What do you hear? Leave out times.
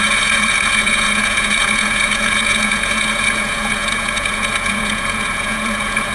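A highbanker running: water gushes through its PVC spray bar into the hopper over the steady hum of its small engine-driven water pump.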